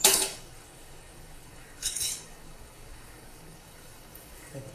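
Metal hand-press lemon squeezer clanking sharply once about a quarter second in, then a shorter, softer noisy sound about two seconds in as half a lemon is pressed over the pan. Under it, a faint steady sizzle from the chicken simmering in the kadhai.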